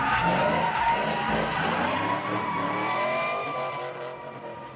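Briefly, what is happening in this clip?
Car tires squealing continuously as a car spins doughnuts, with the engine revving up and down over and over.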